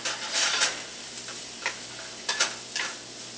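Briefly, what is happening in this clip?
Sliced mushrooms and onions sautéing in olive oil in a frying pan at medium-high heat, stirred with a wooden spatula: irregular scraping strokes against the pan over a steady sizzle.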